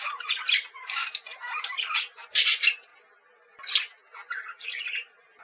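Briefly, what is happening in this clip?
Parakeets calling: many short, high calls in quick, uneven succession.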